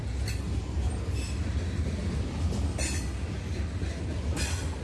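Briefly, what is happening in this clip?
Freight train of covered hopper cars rolling past close by.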